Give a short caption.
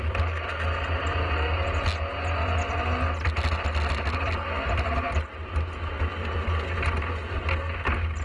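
Talbot Sunbeam rally car heard from inside the cabin at speed, its Vauxhall 2.0-litre engine revving up and down under hard driving through a Tractive sequential gearbox, over a heavy low drone.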